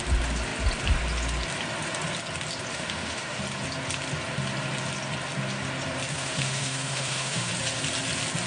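Sliced onion sizzling in hot oil in a nonstick wok: a steady frying hiss with fine crackles, turning brighter about five and a half seconds in as the onion is stirred with a silicone spatula.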